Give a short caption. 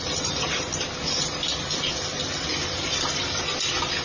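Kitchen tap spraying water into a stainless steel mesh colander in a steel sink, with small clinks and clanks of the metal colander.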